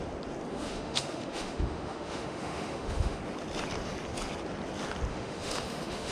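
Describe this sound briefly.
Steady outdoor noise of wind on the microphone, with a few irregular soft thumps of footsteps on grass.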